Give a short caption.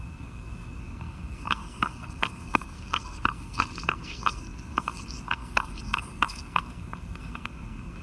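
Hand trigger sprayer squirting leak-detection bubble solution onto the brazed joints of a heat pump's reversing valve during a leak search.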